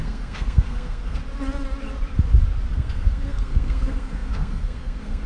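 A honeybee swarm buzzing as it clusters at and enters a hive, with a few low thumps, the loudest about two seconds in.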